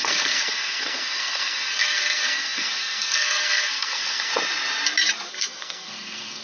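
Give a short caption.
Stick arc welding on steel car rims, a crackling, spitting arc heard in several separate stretches.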